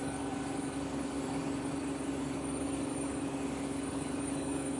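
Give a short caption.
Candy front-loading washing machine on a high-speed 1600 rpm spin with two bathrobes in the drum.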